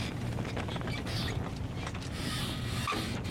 Poole, UK - Ready the main sail
Recorded on a Fostex FR-2LE Field Memory Recorder using a Audio Technica AT815ST and Rycote Softie on board the yacht "Carnival"
1 April, ~11:00